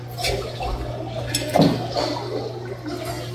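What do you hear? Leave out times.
Kitchen knife tapping and scraping on a wet plastic cutting board while rock bream is filleted.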